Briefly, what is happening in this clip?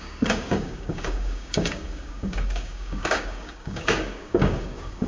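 Footsteps on wooden stairs and floors at a walking pace.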